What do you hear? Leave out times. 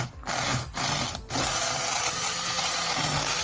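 Handheld immersion blender blending a pot of roasted red pepper soup: a few short pulses.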